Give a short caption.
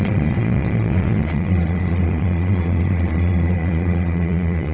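Diesel engine of an intercity coach running at low speed, heard from inside the passenger cabin as a steady low drone whose note shifts a few times as the bus manoeuvres. A thin, steady high whine sits over it.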